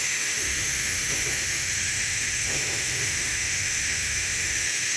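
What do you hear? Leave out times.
Steady hiss of compressed air running a vacuum coolant-filling tool fitted to the engine's coolant expansion tank, with a low hum coming and going underneath.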